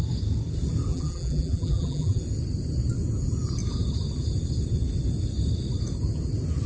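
Insects droning as several steady, unbroken high tones, over a louder low rumbling noise.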